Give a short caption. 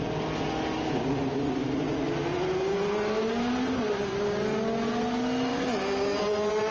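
Drag-racing car engine at full throttle.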